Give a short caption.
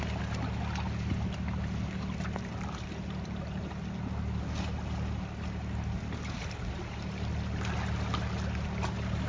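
Steady low hum of an idling engine, with faint scattered clicks and a light trickle of water over it.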